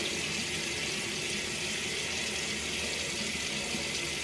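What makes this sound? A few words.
water tap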